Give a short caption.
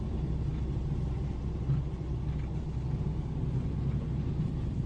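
Steady drone of a light aircraft's piston engine and propeller, heard inside the cockpit in flight.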